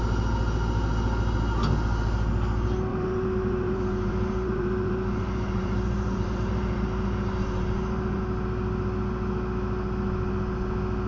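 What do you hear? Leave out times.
John Deere 310SG backhoe's diesel engine running steadily at raised speed with a constant whine, heard from inside the cab.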